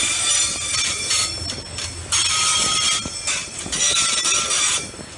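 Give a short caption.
Freight train of tank wagons rolling past close by: a low rumble of wheels on rail, with several steady high-pitched squealing tones from the wheels.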